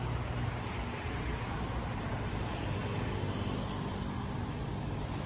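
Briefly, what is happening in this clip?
Steady road traffic with engines running.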